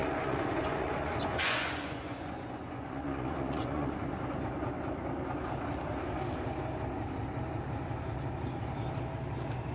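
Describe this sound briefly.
Narrow-gauge diesel locomotive running steadily close by.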